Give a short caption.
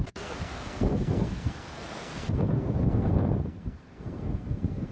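Strong wind buffeting the microphone in gusts, a low rumble that swells and fades.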